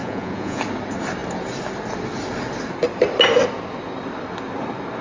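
Hands mixing flour, oil and water into dough in a steel plate: soft rubbing and crumbling. About three seconds in come two sharp knocks of the hand against the metal plate, each with a brief ring.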